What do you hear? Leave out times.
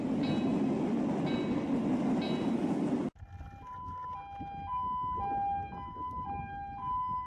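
A train runs with a dense, loud rumble and a faint repeating high ringing.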